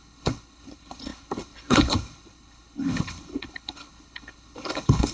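Scattered light clicks and taps of a pleated cabin air filter being handled and lined up against its plastic filter housing, with one louder knock about one and a half seconds in.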